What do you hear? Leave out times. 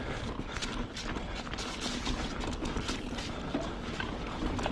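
Mountain bike rolling over a rocky trail: tyre noise on rock and dirt, with frequent clicks and knocks from the bike rattling over the rocks, over a low rumble.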